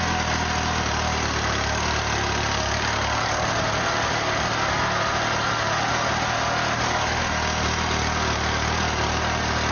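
New Holland 3630 tractor's three-cylinder diesel engine running steadily while driving in third high gear, with its fuel delivery turned up and pulling without bogging down.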